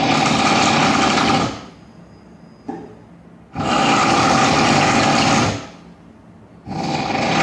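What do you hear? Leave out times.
A sleeping person snoring heavily.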